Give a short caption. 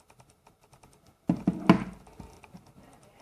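Handling noise from a small black set-top box being turned over in the hands: scattered light clicks, taps and rustles.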